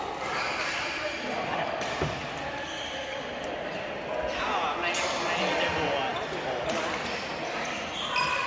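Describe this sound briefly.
Busy indoor badminton hall: people talking and calling across the courts, with repeated sharp racket strikes on shuttlecocks echoing in the large hall.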